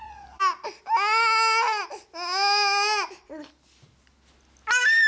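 Baby crying: three drawn-out wails, each about a second long, with short whimpers between them. The last wail is the highest and loudest.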